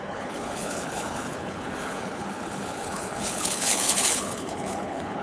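Steady low drone of a large container ship passing close. A brief hissing rush comes a little past the middle and is the loudest part.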